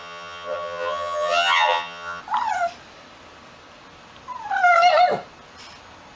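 Shiba Inu making three whining cries. The first is long and rises in pitch, the second is short and falls, and the third comes about two seconds later.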